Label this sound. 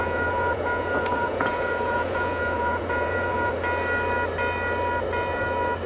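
crossing bell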